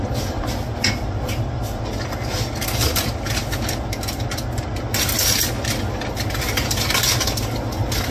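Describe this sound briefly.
Thick spaghetti sauce simmering in a pan, with scattered small pops and clicks over a steady low hum.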